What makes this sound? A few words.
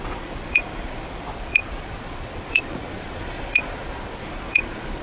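metronome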